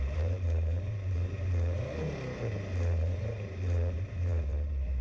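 Dune buggy engine pulling hard up a sand dune, its pitch rising and falling repeatedly as the load and throttle change.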